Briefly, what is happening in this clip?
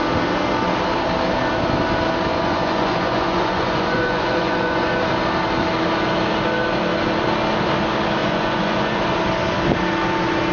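Steady drone of ship's deck machinery.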